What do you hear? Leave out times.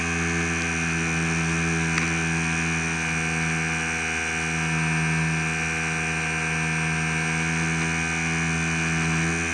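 Onboard sound of a HobbyZone Super Cub's electric motor and propeller in flight: a steady, high, buzzing whine.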